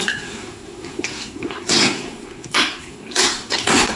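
A few sharp crackles and taps as fried chicken is handled against a foam takeout container close to the microphone, most of them in the second half.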